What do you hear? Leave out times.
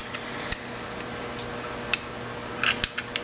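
Irregular small metal clicks and taps from a pick and hemostat forceps working the brush springs and carbon brushes of a Ford long-shaft electric motor as the brushes are refitted, some coming in quick clusters, over a steady faint background hum.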